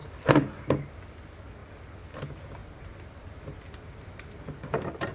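Plastic bowls and a plastic basket handled on a table, knocking and clattering several times. The loudest knock comes about half a second in, and a quick pair comes near the end.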